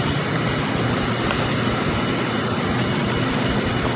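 Steady mechanical hum and hiss, with one faint click about one and a half seconds in.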